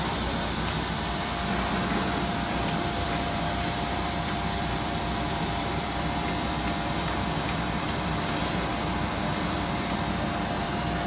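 Industrial blow moulding machine for 1000 L IBC tanks running: a steady low mechanical drone with a faint constant whine over it.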